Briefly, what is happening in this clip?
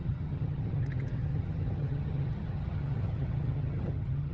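Motorcycle engine running while riding, heard from a camera mounted on the bike.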